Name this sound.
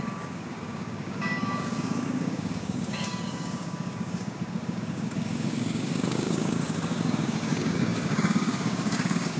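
engine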